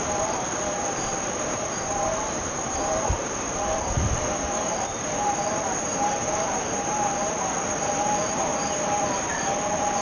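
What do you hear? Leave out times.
Insects chirring in a steady, unbroken high-pitched chorus, with a lower two-note call repeating over and over beneath it.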